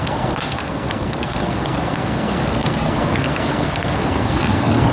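Steady rain falling, with scattered drops ticking close by. A hiss grows louder near the end as two bicycles ride up on the wet pavement.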